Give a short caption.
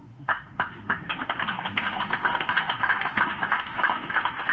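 Rifles clattering as a squad handles them in drill.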